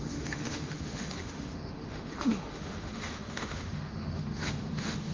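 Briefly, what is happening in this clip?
Sticks and leafy branches rustling, scraping and knocking as they are pushed and woven into a large stick nest by hand, with scattered sharp clicks and cracks.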